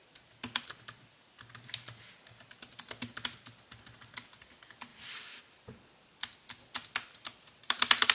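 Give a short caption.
Typing on a laptop keyboard.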